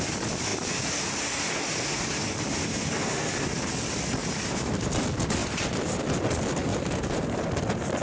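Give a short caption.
Heavy rainstorm with strong wind: a loud, steady rush of rain and gusting wind, with wind buffeting the microphone.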